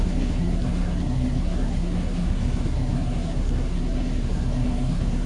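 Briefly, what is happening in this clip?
Straight-piped Detroit Diesel 8V71 two-stroke V8 idling steadily, heard from inside the cab of a 1973 GMC Astro cabover.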